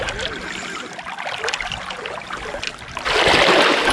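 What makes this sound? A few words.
wading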